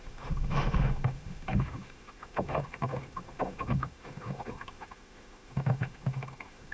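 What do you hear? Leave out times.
Kayak paddle strokes.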